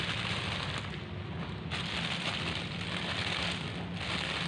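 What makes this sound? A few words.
plastic bag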